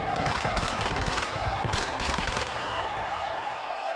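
Arena pyrotechnics going off in a rapid string of sharp bangs over a loud crowd. The bangs stop about two-thirds of the way through.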